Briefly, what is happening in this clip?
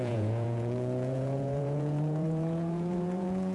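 Citroën Saxo rally car engine at full throttle on a wet stage.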